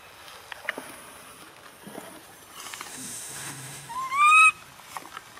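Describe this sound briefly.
Infant long-tailed macaque crying with short, high, rising calls.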